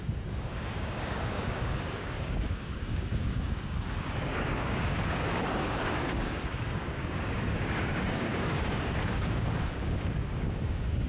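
Sea surf breaking and washing up the shore in three surges, the loudest about halfway through, with wind rumbling on the microphone throughout.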